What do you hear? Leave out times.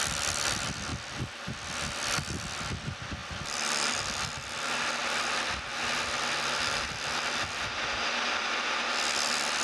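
Rivett lathe running steadily, spinning a bare 8-inch Cushman chuck body, with a Scotch-Brite abrasive pad held against the turning steel to polish it: a steady rasping hiss over the lathe's low hum.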